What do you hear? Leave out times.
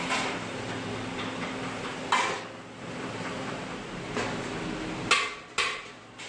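Irregular knocks and clatter over a steady low hum.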